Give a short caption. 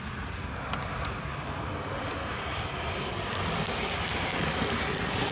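OO gauge model train running past on the layout's track: a continuous rattle of wheels on the rails with many small clicks, growing a little louder as it goes.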